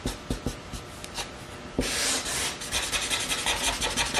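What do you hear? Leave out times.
Felt-tip marker on paper: a few scattered strokes and taps.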